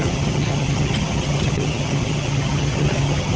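A rider dismounting from a saddled horse: one dull thump about a quarter of half a second in, then a soft click near the middle, over a faint steady outdoor background hiss.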